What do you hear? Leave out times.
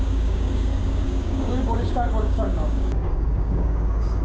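Steady, loud low rumble of a running electric train, heard inside its toilet cubicle.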